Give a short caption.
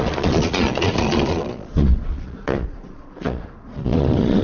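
Suspended ceiling tile pushed up and shifted in its metal grid.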